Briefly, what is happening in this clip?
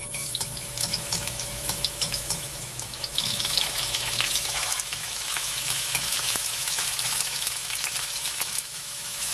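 Food frying in oil in a nonstick wok: garlic cloves sizzling in olive oil.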